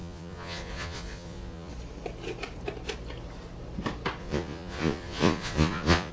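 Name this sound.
plastic bag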